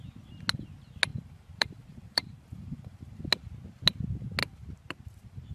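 Hatchet blade knocking down through a thin bamboo stick on the ground, chopping it. There are sharp knocks about every half second, with a pause of about a second midway, eight strokes in all.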